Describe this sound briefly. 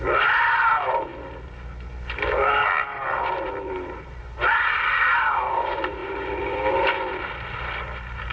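Werewolf howls in a film soundtrack.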